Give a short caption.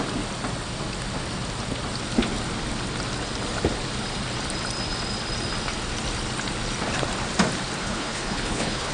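Battered fritters deep-frying in a stainless steel fryer, the oil sizzling steadily.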